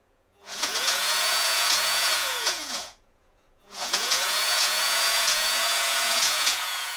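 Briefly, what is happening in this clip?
NutriBullet blender run in six short pulses, blending basil, pine nuts, parmesan and oil into pesto. The motor whine rises as each pulse starts and falls as it stops, and the later pulses run longer.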